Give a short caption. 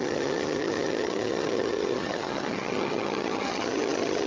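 Go-kart engine heard from on board, revving up along the straights and dropping off each time the driver lifts for a corner, over and over.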